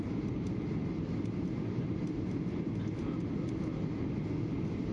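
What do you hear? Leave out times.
Steady cabin noise of a Boeing 737-800 heard from a passenger seat: the low, even rumble of its CFM56 engines and the airflow, with a faint high steady tone.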